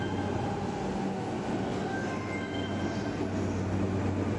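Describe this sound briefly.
Commuter train running at a station platform: a steady rumble with short, high-pitched wheel squeals that come and go.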